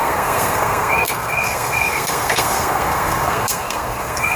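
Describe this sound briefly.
Scattered sharp clicks and knocks from hand tools and parts being worked in an engine bay, a few at a time and irregularly spaced.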